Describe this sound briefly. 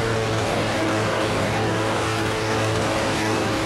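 Brushless electric motor and propeller of an RC Super Cub model plane in flight, heard through the plane's onboard camera: a loud, steady whine whose pitch sinks and rises slowly with the throttle, over a heavy hiss of wind noise.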